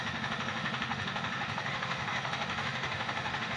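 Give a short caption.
Engine-driven homemade sawmill built on an old truck chassis, running steadily while its saw rips lengthwise through a log: a constant engine drone under the dense, even noise of the blade cutting wood.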